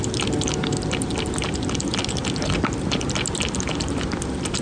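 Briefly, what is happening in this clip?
Tortoiseshell cat eating from a bowl right by the microphone: faint, quick, wet clicks of chewing and licking.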